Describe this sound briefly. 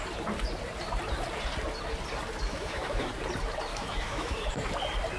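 Shallow forest stream trickling steadily.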